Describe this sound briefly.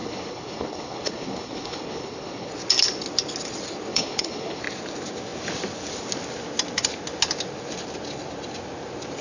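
Scattered small metallic clicks, clinks and rattles of fuel rail mounting bolts and a socket wrench being handled as the 10 mm bolts are started and run in.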